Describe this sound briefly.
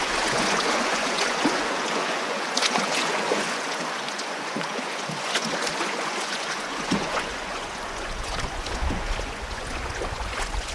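Shallow river water rushing over riffles around a kayak's hull, thinning as the kayak reaches calmer water.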